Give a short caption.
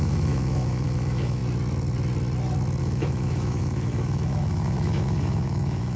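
Black Shiba Inu growling in play: a long low growl that swells louder just before it breaks off.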